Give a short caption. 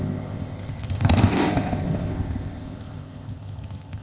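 2007 Harley-Davidson Softail Custom's Twin Cam 96B V-twin idling.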